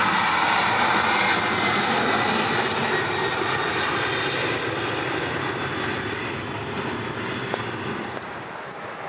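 Boeing 747 taking off, the noise of its four jet engines at take-off power fading steadily as the aircraft climbs away.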